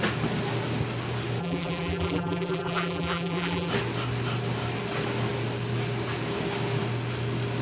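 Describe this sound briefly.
A bulldog panting hard, out of breath, over a steady low hum.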